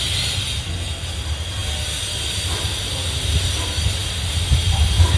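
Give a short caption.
Steady background hiss over a low, uneven rumble.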